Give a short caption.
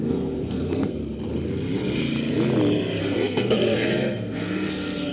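A 700 hp sand buggy engine revving hard on sand.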